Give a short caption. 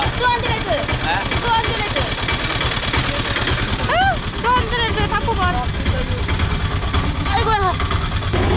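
Auto-rickshaw engine running with a steady low rumble under voices talking.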